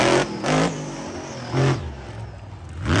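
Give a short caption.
Monster truck engine at high revs.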